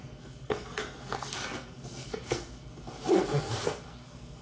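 A product box being handled and unpacked: rubbing and scraping with several knocks, the loudest about three seconds in.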